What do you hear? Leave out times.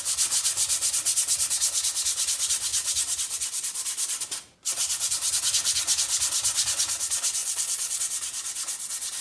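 100-grit sandpaper rubbed by hand over a wooden shotgun stock in quick back-and-forth strokes, a steady scratchy hiss.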